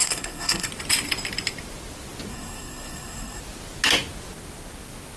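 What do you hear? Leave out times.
A chuck key turning in a metal lathe's three-jaw chuck as the workpiece is loosened and re-clamped: scattered metallic clicks and clinks.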